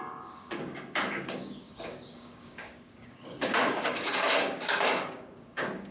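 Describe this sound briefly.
Sheet-metal body panels knocking and clanking as a new rear panel is trial-fitted and clamped to the car's body.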